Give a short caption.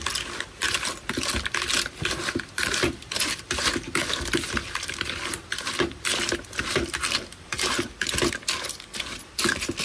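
Metal spoon stirring salted ba khía crab claws in a plastic bowl, tossing them to coat evenly in the marinade. It makes a continuous, irregular run of hard clicks and clatter as the shells knock against each other and the spoon.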